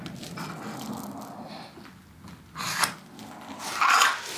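Light scraping and rubbing of a steel combination square being slid and set against a pine board for marking out, with two louder scrapes about three and four seconds in.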